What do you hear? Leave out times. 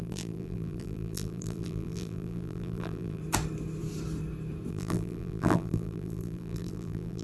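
Irregular small clicks and taps as fingers press on an opened iPad Air 2's replacement battery and its cable connectors.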